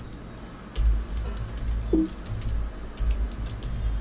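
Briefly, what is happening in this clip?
Typing on a computer keyboard: irregular keystroke clicks with dull thuds as a terminal command is entered.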